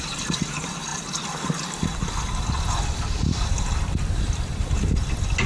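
Water pouring from a container into the open radiator filler neck of a Massey Ferguson 65 tractor, a steady trickling splash as the radiator fills, with a few soft knocks.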